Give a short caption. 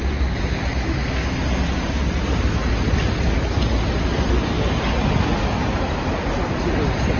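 Steady city street noise: car traffic on a wide, slushy avenue with the murmur of passers-by's voices, and a low rumble of wind on the microphone.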